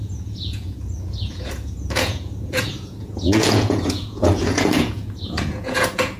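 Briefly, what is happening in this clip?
Scattered metal clicks and clinks as a bicycle pedal is handled and fitted onto a steel axle stub.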